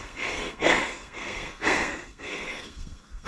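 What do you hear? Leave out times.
A hiker breathing hard from the climb.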